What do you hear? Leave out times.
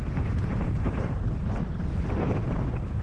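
Wind rushing over a helmet-mounted camera's microphone during a fast mountain bike descent, with the tyres rolling over wet dirt and rock and the bike clattering over the bumps.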